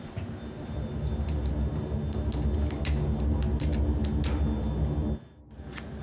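Buttons on an Ingenico card-terminal keypad pressed one after another: a run of sharp clicks between about a half and four seconds in, and one more near the end, over a low steady hum.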